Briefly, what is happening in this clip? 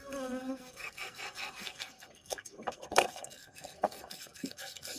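Piglets chomping and slurping wet feed from a trough, with many sharp smacking clicks.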